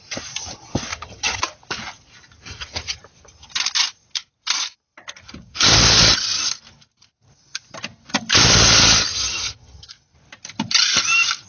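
Ryobi cordless impact wrench hammering lug nuts off a car wheel in two short runs, about five and a half and eight and a half seconds in, with light clicking and clattering of the socket and nuts between them. The nuts come off easily: they were loose.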